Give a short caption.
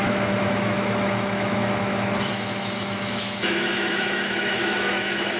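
Steady mechanical hum with several held tones over a hiss, from the running machinery of a newly installed oxygen-generating plant. It changes character abruptly several times.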